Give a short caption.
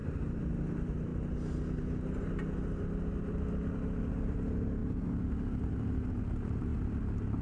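Motorcycle engine running under way.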